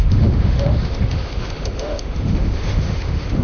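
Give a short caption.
Wind buffeting the microphone: a heavy, uneven low rumble that rises and falls with the gusts.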